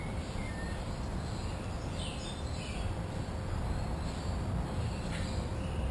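Birds chirping and whistling a few times over a steady low background rumble.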